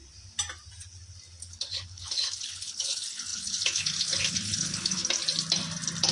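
Gulab jamun dough balls sizzling as they fry in hot ghee in a kadai, the sizzle growing louder about two seconds in. A metal spoon clinks and scrapes against the pan in the second half as the balls are turned.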